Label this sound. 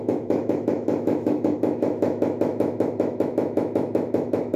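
tile tapping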